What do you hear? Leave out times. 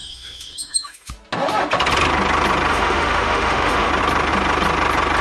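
A thin steady whine with scattered clicks and a short falling squeal.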